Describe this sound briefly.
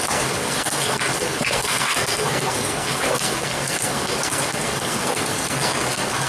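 Small wood fire burning under cooking pots, with irregular sharp crackles and pops over a steady rain-like hiss.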